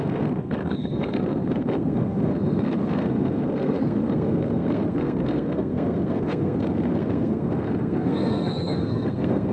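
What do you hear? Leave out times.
Wind buffeting the camera microphone: a steady, loud rumbling hiss.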